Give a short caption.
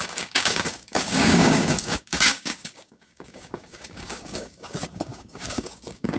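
Packing tape being ripped off a cardboard box and the box and its wrapping handled.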